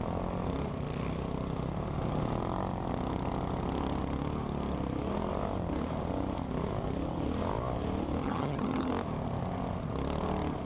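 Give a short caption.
Sport quad (ATV) engine heard from the rider's own machine, running hard with the revs rising and falling as it is ridden along a sand track.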